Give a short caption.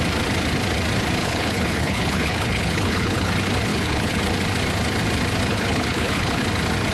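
Helicopter engine and rotor noise: a steady, unbroken drone in flight.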